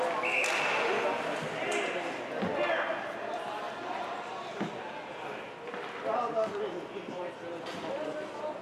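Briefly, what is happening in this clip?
Ice hockey game sound in an indoor rink: players' and spectators' voices calling out, with sharp clacks and bangs of sticks, puck and bodies against the boards and glass.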